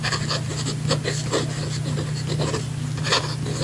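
Pen nib scratching on paper in short, irregular strokes as handwriting is put down, with one louder stroke a little past three seconds in. It is faint, over a steady low hum.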